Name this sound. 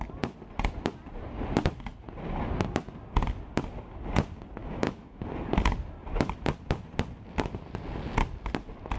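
fireworks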